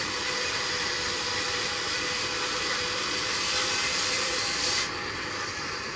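Sawmill band saw running, its blade cutting lengthwise through a timber plank with a steady hiss. About five seconds in, the cutting noise thins out for a moment, then comes back near the end.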